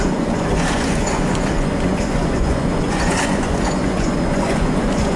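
A few sharp clicks of silicone-tipped metal tongs against a glass bowl as crispy fried tuna pieces are dropped into a saucepan of bubbling milk-and-cheese sauce. Under them runs a steady low rumbling noise.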